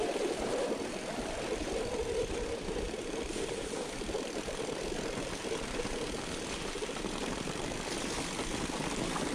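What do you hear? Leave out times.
Mountain bike rolling down a packed-snow track: a steady rushing rumble of tyre noise on the snow mixed with wind on the handlebar camera's microphone.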